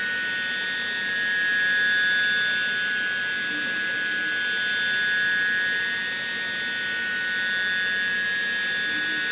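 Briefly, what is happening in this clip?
High-speed spindle of an Anderson NC-1325IP 5-axis CNC router running with a steady high-pitched whine while it mills a polyurethane foam block.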